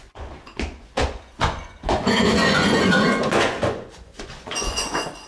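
Tableware being handled at a table: a series of knocks and clinks of a bowl and spoon, with a louder, denser rattle lasting about a second and a half near the middle and a brief ringing clink about four and a half seconds in.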